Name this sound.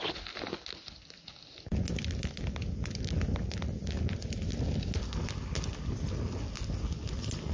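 fire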